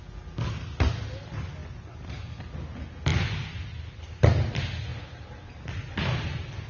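Volleyballs being served by hand and bouncing on a wooden gym floor: about half a dozen sharp smacks at irregular intervals, each with a short echo from the hall.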